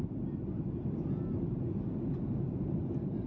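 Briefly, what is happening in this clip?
Steady roar of a Boeing 737 jet airliner's engines and rushing air heard from inside the passenger cabin in flight, with a few faint clicks from the cabin.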